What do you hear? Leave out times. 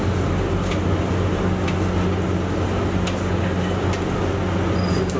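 Steady drone of commercial kitchen machinery, the exhaust hood fan and the burner under a large stockpot, with a constant low hum. A few faint ticks are heard over it.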